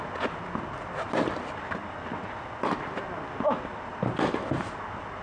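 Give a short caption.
Tennis rally.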